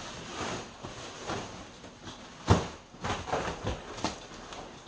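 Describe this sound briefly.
Plastic wrapping on sofa pieces rustling and crackling as they are handled, with a few sharp knocks.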